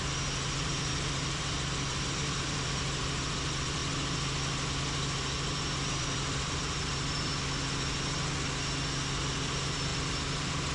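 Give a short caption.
Helicopter in flight: steady turbine and rotor noise with a strong low hum and a faint high whine that comes and goes.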